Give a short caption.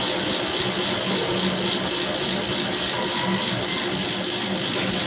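Rear wheel of a Cannondale aluminium touring bicycle spinning freely while the pedals stay still, its freehub pawls ticking in a fast, steady run.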